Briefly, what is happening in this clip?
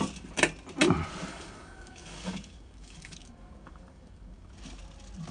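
Scrapes, knocks and rattles from a lidded steel pot with a glass lid.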